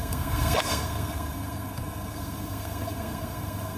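A golf club's downswing swish leading into a single sharp crack as the clubface strikes the ball, about a second in, over a low, steady background hum.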